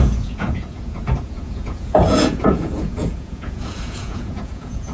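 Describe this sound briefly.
A few scattered light knocks and clunks of objects being handled in a small room.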